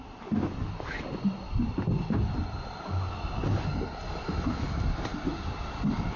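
Irregular low knocks and thumps of hands handling a freshly caught crappie, unhooking it and putting it into a wire fish basket, with a few short clicks.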